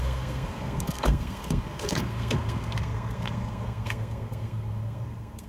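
Car door hardware clicking: a sharp latch click about a second in, the loudest sound, and a second click about a second later, followed by a steady low hum.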